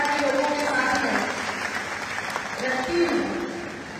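Audience clapping, a dense patter of many hands that is most exposed in the middle, with a woman's voice over the microphone at the start and again briefly near the end.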